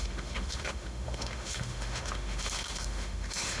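Close-miked chewing of a McDonald's burger: a run of short, irregular wet clicks and crunches from the mouth, over a low steady hum.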